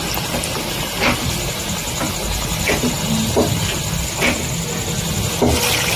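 Gram-flour fritters (bhajiya) deep-frying in hot oil in a kadhai: a steady sizzle with occasional sharp pops and crackles.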